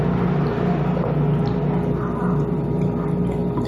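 A person chewing a mouthful of food, with a few light clicks, over a steady low hum.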